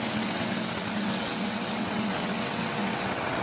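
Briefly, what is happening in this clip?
Pro Stock pulling tractor's diesel engine, on a John Deere 4440, running at high revs under full load as it drags the weight-transfer sled.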